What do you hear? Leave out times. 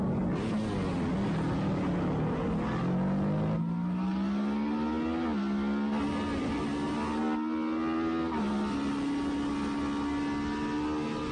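Racing CF Moto twin-cylinder motorcycle engine at full race pace, heard from the bike itself.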